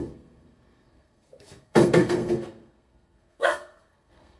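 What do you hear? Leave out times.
Small puppy barking.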